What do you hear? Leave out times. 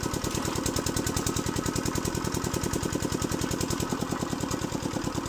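A small engine running steadily at constant speed, with a rapid, even chugging beat.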